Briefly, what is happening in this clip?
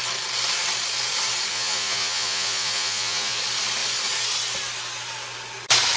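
Portland 14-inch corded electric chainsaw running and cutting into the trunk of a dead peach tree.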